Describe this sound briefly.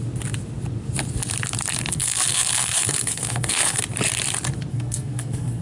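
A 2016-17 O-Pee-Chee hockey card pack being torn open.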